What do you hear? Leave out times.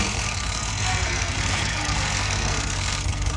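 A small engine idling steadily.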